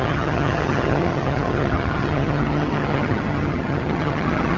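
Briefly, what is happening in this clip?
Downtown street traffic.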